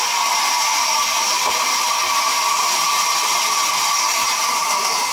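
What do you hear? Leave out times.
Large sawmill band saw running and ripping a timber slab lengthwise.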